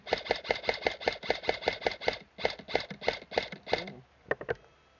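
M4-style airsoft electric rifle firing a rapid string of shots, about six a second, that stops about three and a half seconds in, followed by two or three more quick shots.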